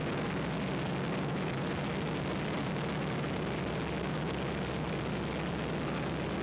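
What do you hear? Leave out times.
North American T-6 Texan's Pratt & Whitney R-1340 Wasp radial engine and propeller droning steadily, heard from inside the cockpit.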